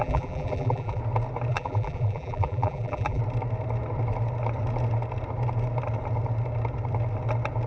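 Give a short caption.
Steady wind and riding rumble from a bicycle, picked up by a handlebar-mounted GoPro Hero 4 as it rolls along a wet concrete sidewalk, with a few sharp knocks scattered through, as from bumps and pavement joints.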